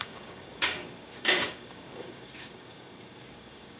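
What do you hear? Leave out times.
Brief clatters and knocks of kitchen handling: a light click.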